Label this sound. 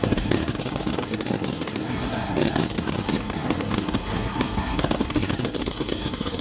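fireworks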